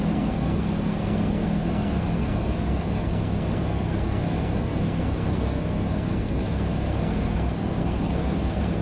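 Bushcat light-sport aircraft's engine and propeller droning steadily, heard inside the cockpit during a steep banked turn.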